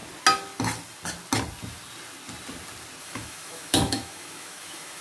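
Steel ladle clinking and scraping against a metal kadai while stirring chopped onion and tomato: a run of sharp metallic clinks in the first second and a half, and another about four seconds in.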